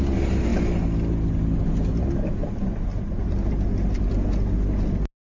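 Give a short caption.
Chevrolet car's engine running and tyres rolling on a rough dirt road, heard inside the cabin, with scattered light knocks and rattles.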